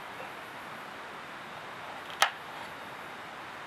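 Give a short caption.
A kitchen knife chops through a peeled potato onto a wooden cutting board in a few sharp knocks.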